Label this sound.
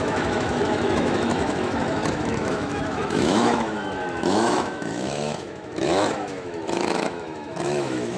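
shouting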